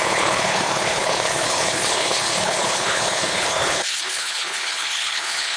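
Air-powered die grinder with a carbide burr grinding welded steel, a steady whine with hiss. A deeper steady machine drone running alongside stops abruptly about two-thirds of the way through, leaving the grinder's wavering whine and hiss.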